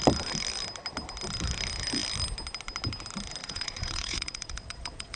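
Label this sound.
fishing reel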